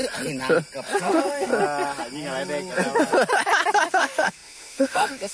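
Men's voices talking and exclaiming in short, excited bursts; the words are not made out.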